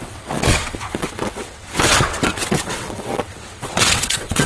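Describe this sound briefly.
Firewood being split with a hatchet on a stump chopping block: repeated sharp chops and the wood cracking apart.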